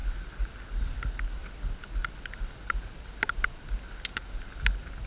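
Dog sled running along a packed-snow trail: a steady low rumble from the runners, with irregular sharp clicks and creaks from the sled and harness, the loudest about four and five seconds in.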